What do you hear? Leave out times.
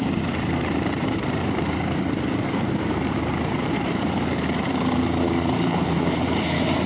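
Helicopter running steadily as it lifts off from the pad and flies close by.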